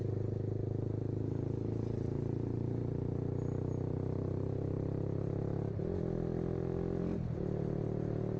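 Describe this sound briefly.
Yamaha R15M motorcycle's single-cylinder engine running at a steady cruise, heard from the rider's seat, its pitch drifting up and down a little with the throttle.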